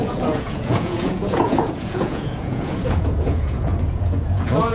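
Riders' voices chattering in the dark ride vehicle. A low rumble sits under them from about three to four and a half seconds in.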